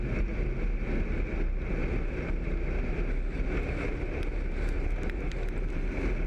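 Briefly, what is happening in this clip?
Street stock race car's engine running hard at racing speed, heard from inside the cockpit, its pitch rising and falling with the throttle through the corners.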